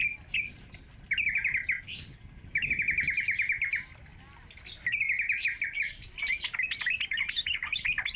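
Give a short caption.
Sooty-headed bulbul (trucuk) calling: bursts of rapid chattering trills and short repeated phrases with brief gaps between them. It is a lure recording meant to fire up caged bulbuls into singing.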